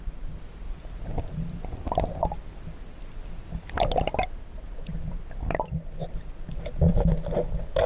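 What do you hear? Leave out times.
Muffled underwater sound picked up by a submerged action camera: a steady low watery rumble and gurgle of a snorkeler breathing through the snorkel.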